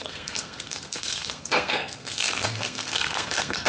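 Foil trading card pack wrapper being torn open and crinkled by hand: scattered crackles at first, busier from about halfway, with one loudest crackle near the end.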